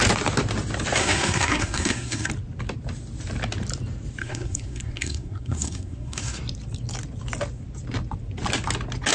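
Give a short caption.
A person chewing crunchy breaded, fried food with the mouth close to the microphone.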